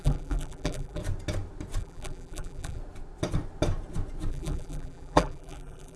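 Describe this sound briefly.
Chinese cleaver chopping garlic and fermented black beans together on a round wooden cutting board: a quick, irregular run of knocks of the blade on the wood.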